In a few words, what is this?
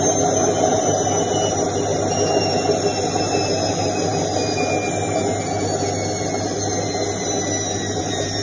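washing machine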